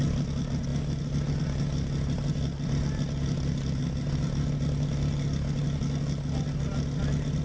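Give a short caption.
Portable fire pump engine running steadily.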